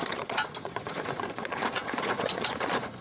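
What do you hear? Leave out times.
Crinkly plastic food pouch handled and shaken as its dry contents are tipped into a steel bowl: a dense run of crackles and rustles.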